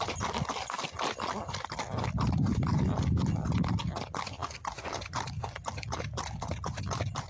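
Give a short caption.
Horses' hooves clip-clopping steadily on a dirt track at a walk, heard from the saddle, with low rumbling now and then.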